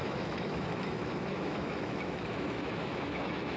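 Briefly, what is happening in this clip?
Steam locomotive hauling a passenger train, its exhaust and running gear making a steady, dense rumbling noise.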